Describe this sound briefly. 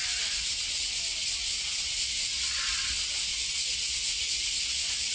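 A steady, high-pitched hiss throughout.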